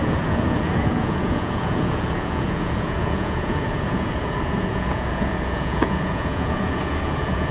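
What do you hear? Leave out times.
Electric indoor rental go-kart running on the track, heard from the driver's seat.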